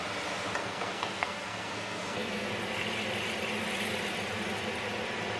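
Lentils poured from a mesh strainer into a pot of soup, a hissing patter about halfway through, over a steady loud low hum.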